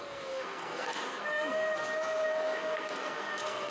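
A young woman wailing in distress: one short cry, then a long, drawn-out held wail.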